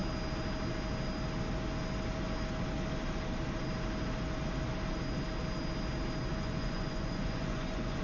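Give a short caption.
Helicopter in flight heard from inside the cabin: a steady, loud rush of rotor and engine noise with a constant whine running through it.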